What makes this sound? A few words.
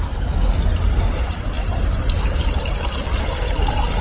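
water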